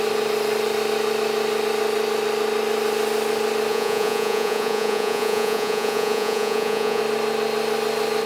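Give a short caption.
Kärcher K1700 Cube electric pressure washer running with a steady, unchanging hum while its jet sprays water onto a car in a pre-rinse.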